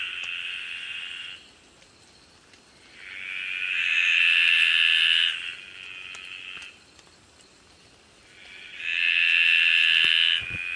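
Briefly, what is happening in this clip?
Tree frog calling.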